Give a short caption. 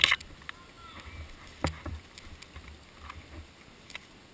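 Footsteps and movement jostling a carried camera while walking through woodland undergrowth.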